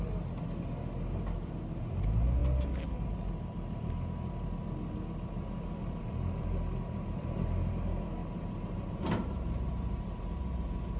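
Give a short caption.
Wheel loader's diesel engine running as it grabs and lifts a large square straw bale, its low rumble swelling and easing with the work.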